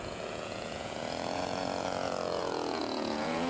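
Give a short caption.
Radio-controlled model plane's motor and propeller buzzing overhead.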